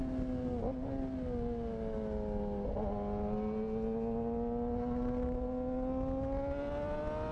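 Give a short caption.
A 2019 Yamaha R6's 599 cc inline-four engine running loud through an aftermarket Austin Racing exhaust while riding. The engine note slowly falls and rises several times as the throttle is eased and rolled on, with a few brief breaks in the note, over a steady rush of wind and road noise.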